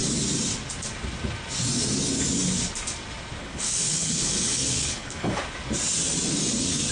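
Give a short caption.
Felt-tip marker drawn across paper on a wall.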